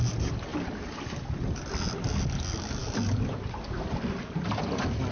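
Wind buffeting the microphone over a steady rumble of a small boat on choppy open sea, with gusts of brighter hiss coming and going several times.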